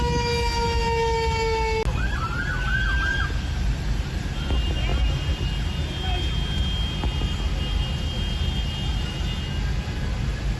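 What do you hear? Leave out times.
Fire engine's mechanical siren winding down.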